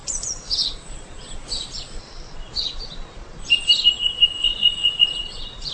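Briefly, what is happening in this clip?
Songbirds chirping without pause: many quick high chirps.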